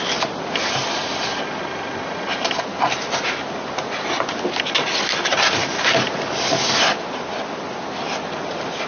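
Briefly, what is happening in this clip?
Pages of a hardback photo book being turned by hand: faint paper rustles and sharp flicks in a few short groups, with quieter stretches between.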